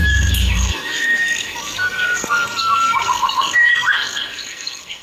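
Wild birds calling: quick chirps, rising and falling whistles, several long held whistled notes, and a fast run of about five notes a little past the middle. Faint high insect chirping repeats a few times a second underneath.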